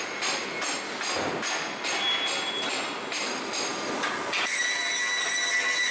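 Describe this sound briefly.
Machinery of an MgO board production line running.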